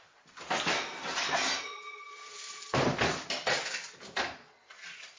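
Small metal tools clinking and rattling while being rummaged through for a lock shim, in two bursts with a brief ringing tone from struck metal between them.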